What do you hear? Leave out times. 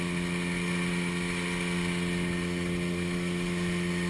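Outboard motor on a small open boat running at a steady cruising speed, one unchanging engine note over water rushing past the hull.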